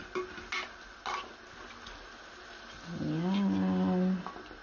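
A black kitchen spatula knocks against a stainless steel cooking pot about four times while shifting braised pork hocks in the broth. About three seconds in comes a drawn-out vocal sound held at one even pitch for over a second.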